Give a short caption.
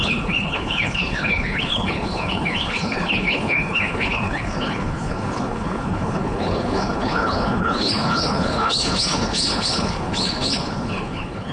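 A chorus of birds chirping, many short rising and falling calls overlapping, over a steady background hiss.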